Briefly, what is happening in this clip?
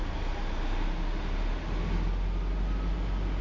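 Western Star B-double truck's diesel engine running with a steady low drone, heard from inside the cab as the truck pulls away slowly.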